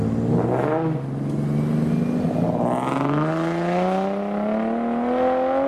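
Tuned cars accelerating away one after another: a Mk4 Toyota Supra pulls off with a gear change about half a second in, then a second modified coupe follows, its engine note rising steadily as it accelerates hard through a single long gear.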